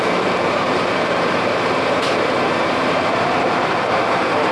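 Steady noise aboard a boat moving slowly along a pier: the boat's engine and the water around the hull, with no single sound standing out.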